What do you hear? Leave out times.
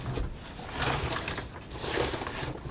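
Continuous irregular rustling and crinkling, studded with many small clicks and knocks.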